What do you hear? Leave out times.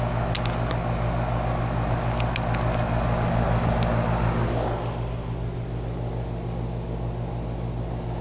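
2008 Carrier 2.5-ton central air-conditioner condensing unit running: a steady compressor hum under the rush of the condenser fan.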